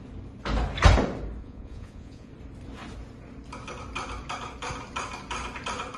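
Shih Tzu licking at the metal drip nozzle of a mounted water bottle: a quick run of sharp clicking licks, about five a second, in the second half. A loud thump comes about a second in, and the sound cuts off suddenly near the end.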